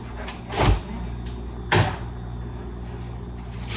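Refrigerator door being pulled open: a dull thump about a second in, then a sharp click a second later.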